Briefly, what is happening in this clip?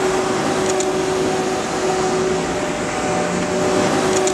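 Sleeper express train, an electric locomotive hauling blue-train sleeping cars, rolling slowly into the station and growing steadily louder as it nears and passes. Steady high squealing tones ride over the grinding of wheels and brakes.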